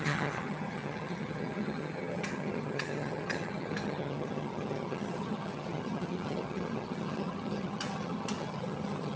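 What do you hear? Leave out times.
Metal ladle and skimmer knocking against large metal woks of syrup and gulab jamun, a scattered handful of sharp clinks over a steady low rumble.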